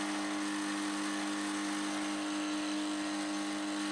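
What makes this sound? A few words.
drill press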